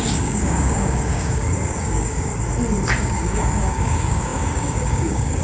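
Night insects chirring: one thin, high, steady trill over a low background rumble, with a single sharp click about two and a half seconds in.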